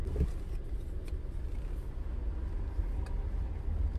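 Car engine running, a low steady rumble heard from inside the car, with a few faint clicks.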